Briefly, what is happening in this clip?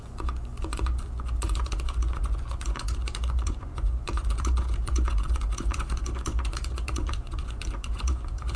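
Continuous fast typing on a YC96 mechanical keyboard fitted with Cherry MX Silent Black linear switches lubed with Krytox GPL 105. The keystrokes come as a dense, steady stream of soft clicks over a steady low hum.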